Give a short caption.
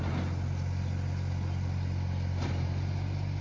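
A New Holland 3630 tractor's three-cylinder diesel engine runs steadily under load, driving a Maschio Entry 120 round baler through loose straw, with the baler's machinery clattering over the engine.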